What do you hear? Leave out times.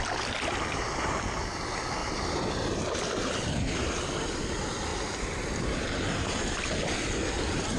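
Steady splashing rush of a pond's water fountain, with wind buffeting the microphone.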